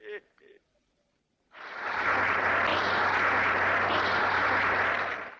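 Audience applause lasting about four seconds, fading in and then dying away, with a faint low hum under it, marking the end of a comic sketch.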